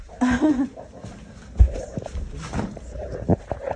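A dog heard among scattered knocks and thumps on a hardwood floor, the loudest about two seconds in and another shortly before the end.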